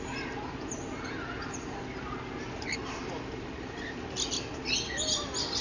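Rainbow lorikeets calling: scattered high, thin chirps, then a burst of loud, harsh screeching about four seconds in.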